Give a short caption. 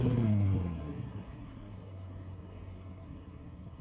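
1999 Chevrolet Silverado's 5.3L LM7 V8 free-revving through a Cherry Bomb Extreme single-chamber muffler: throttle blips and a run of quick revs, falling back to a steady idle between them.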